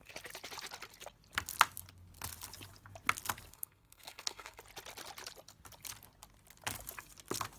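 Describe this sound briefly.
Clear plastic water bottle handled close to the microphone: rapid crinkling and clicking of the plastic with water moving inside.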